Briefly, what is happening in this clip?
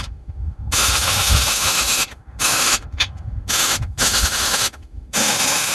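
Electric arc welding on a thick steel beam.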